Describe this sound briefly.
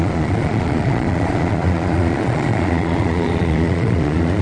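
Diesel coach engine and road noise as a double-decker intercity coach drives past, a steady rumble with a faint high whine.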